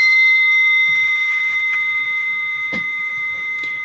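A meditation bell struck once, ringing with several clear, steady tones that fade slowly, marking the close of a silent meditation sitting. A couple of faint clicks are heard about three seconds in.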